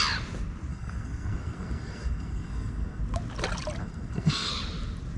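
Hooked fish splashing and swirling at the water's surface near the landing net while being played, with two brief splashes, one at the start and one near the end. A low wind rumble on the microphone runs underneath.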